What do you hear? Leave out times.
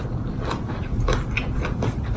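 Two people chewing mouthfuls of lime: faint, with many small irregular crunches and mouth clicks.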